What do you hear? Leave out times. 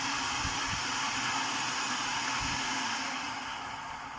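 Electric food processor motor running steadily, spinning its blade to whisk eggs with vinegar, lemon juice and seasonings, the first step of homemade mayonnaise.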